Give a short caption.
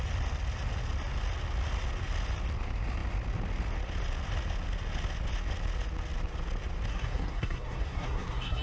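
Motorcycle running at road speed, with heavy wind rumble on the microphone over the engine.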